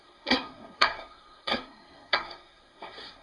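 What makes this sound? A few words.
hub bearing press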